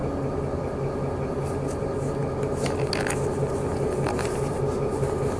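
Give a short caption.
Inside a city bus under way: the engine and drivetrain hum steadily with a constant whine, and the cabin fittings give occasional clicks and rattles.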